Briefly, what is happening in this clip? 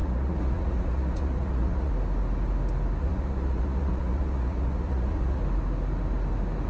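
Steady cabin noise of an Airbus A321neo in flight: a deep rumble of airflow and engines with a faint steady hum over it.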